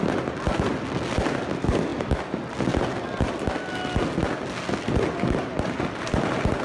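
Fireworks going off in many places at once: a dense run of overlapping bangs, several a second, with crackling between them.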